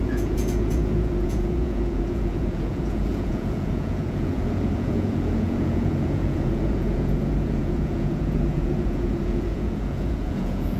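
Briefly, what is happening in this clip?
Volksbus 17.230 OD Euro V diesel bus engine idling with a steady low rumble.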